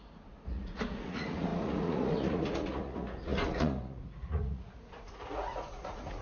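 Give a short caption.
Inground hydraulic passenger lift in operation: a steady hum from the machinery while the car travels.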